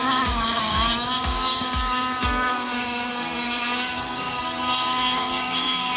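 Radio-controlled mono-hull racing boats running at speed, a steady, layered motor drone that rises and falls slightly in pitch early on.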